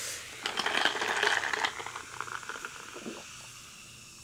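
Diet ginger lime Coke fizzing in a glass mason jar while a plastic straw stirs it. About half a second in there is a second or so of quick clinks and rattles over the fizz, then it settles to a fainter hiss with a few small clicks.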